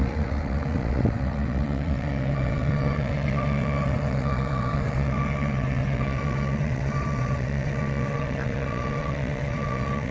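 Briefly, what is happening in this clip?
Diesel engines of compact construction machines running steadily.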